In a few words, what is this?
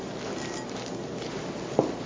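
spoon scraping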